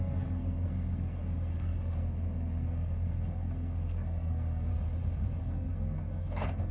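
Excavator's diesel engine running steadily with a low rumble, with a few sharp knocks about six and a half seconds in.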